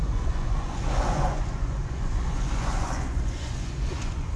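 Loud, steady low rumble of a moving vehicle with wind buffeting the microphone, swelling briefly twice.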